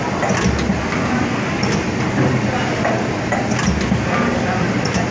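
Carton sleeving machine running: a steady mechanical din with short pneumatic hisses and clicks every second or two, and a low thud about every three seconds as each carton cycles through.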